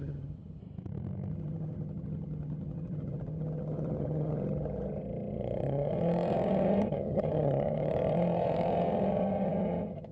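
2011 Subaru WRX's turbocharged 2.5-litre flat-four, stage 2 tuned, heard through a TurboXS cat-back exhaust and Invidia downpipe while accelerating through the gears. The exhaust note climbs steadily in pitch, dips at an upshift about two-thirds of the way through and again near the end, then climbs again.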